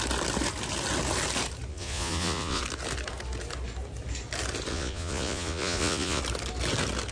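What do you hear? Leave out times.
Crinkling and rustling of things being handled close to the microphone, in irregular spurts with short pauses, over a steady low hum.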